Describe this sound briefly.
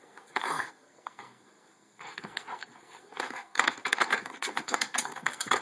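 Rapid plastic clattering and clicking from a cat track toy being pawed by a Boston terrier.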